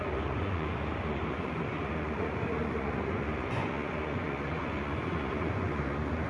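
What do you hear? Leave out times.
A machine, such as an engine, running steadily with a constant low hum.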